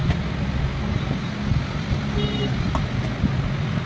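Steady low background rumble, with a few faint clicks of a metal pick working at the edge of a laptop's plastic battery bay.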